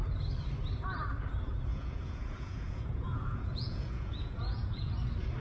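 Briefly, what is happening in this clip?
Wild birds calling over a steady low rumble.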